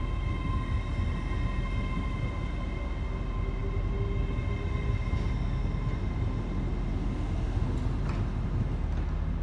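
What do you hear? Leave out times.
LNER Azuma high-speed train pulling slowly out along the platform, with a steady high whine over the rumble of its wheels on the track.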